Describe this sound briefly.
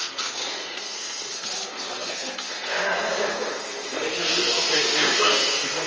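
Indistinct background talk of several people over a steady hiss, with no clear words.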